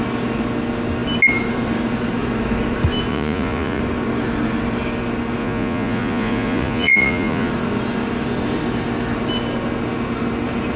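Touchscreen of a press brake's CNC control giving two short high beeps, about five and a half seconds apart: key-press confirmations as fields on the tooling screen are touched. A steady low hum runs underneath.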